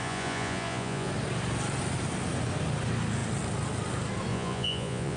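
Street traffic: motorcycles and a car passing with their engines running, a steady rumble. A short high chirp is heard about four and a half seconds in.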